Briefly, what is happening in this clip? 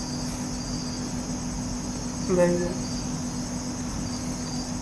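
Steady high-pitched background buzz over a low steady hum.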